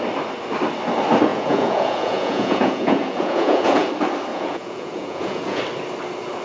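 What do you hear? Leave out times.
Running noise heard from inside a moving passenger train car.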